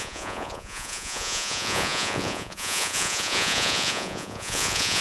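Wind rushing over the microphone of a skier's body-worn camera, with Vector Glide giant-slalom race skis scraping and carving on hard-packed snow at speed. The noise is loud and swells and eases again and again as the skis turn through the gates.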